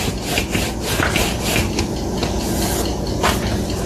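Wooden rolling pin rolling out a round of dough on a wooden board: faint rubbing with a few light knocks.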